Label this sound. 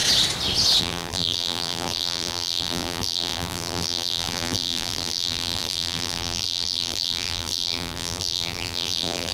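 bird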